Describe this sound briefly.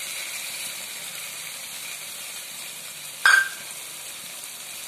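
Spice paste sizzling in hot oil in a non-stick pan while cashew paste is stirred into it with a wooden spoon.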